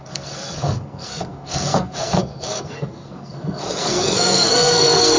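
Cordless drill-driver driving a screw into a timber frame: a few short bursts of the motor, then a longer run from about three and a half seconds in whose whine steps up in pitch, cut off sharply at the end.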